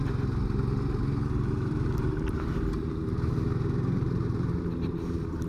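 Suzuki Smash 110 underbone motorcycle's single-cylinder four-stroke engine running steadily while it rides along a dirt track, with a few light ticks over it.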